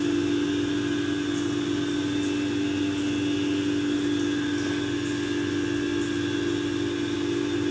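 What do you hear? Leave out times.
Steady hum from a running motor or fan, unchanging throughout.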